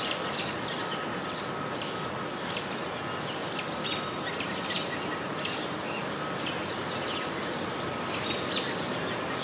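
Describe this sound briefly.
Small songbirds chirping, many short high calls scattered throughout, over a steady hiss of outdoor background noise.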